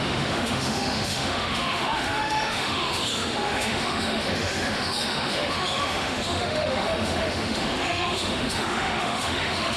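Basketball bouncing on a hardwood court amid a steady mix of voices from players and spectators, with short sharp knocks throughout, echoing in a large gym hall.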